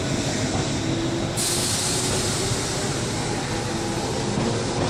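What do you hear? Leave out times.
Electric train on the move.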